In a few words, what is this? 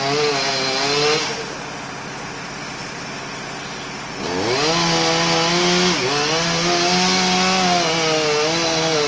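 chainsaw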